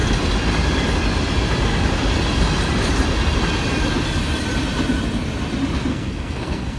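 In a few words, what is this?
freight train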